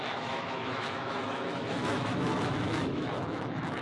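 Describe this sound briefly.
A Dassault Rafale fighter's twin jet engines run loud and steady during an aerobatic display.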